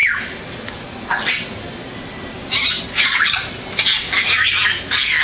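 African grey parrot calls: a whistle falling in pitch at the start and a short harsh call about a second later, then a run of five or six loud, harsh, high-pitched squawks in the second half.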